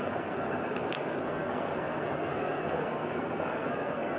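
Steady low rumble of a passing inland motor cargo ship's diesel engine. There is one sharp click about a second in.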